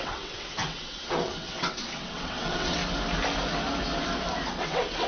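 Otis Gen2 lift car's single two-speed sliding door operating at the landing: a few short clicks and knocks, then a steady rushing run of about three seconds as the door panels travel.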